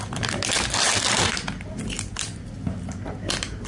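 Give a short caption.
A plastic ice-candy wrapper crinkling as hands pull it open.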